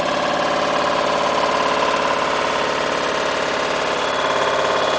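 Engine of an AUSA 200 RMR minidumper running steadily, throttled up to power its backhoe arm.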